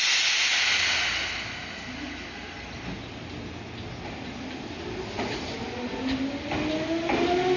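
Seibu 2000 series electric train pulling away: a sudden burst of air hiss just after the start fades over a couple of seconds, then the traction motor whine rises steadily in pitch as the train picks up speed, with a few wheel clicks near the end.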